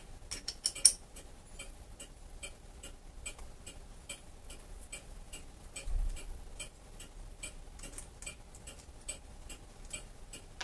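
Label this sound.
clock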